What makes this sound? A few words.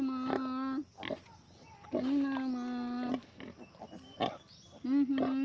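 human voice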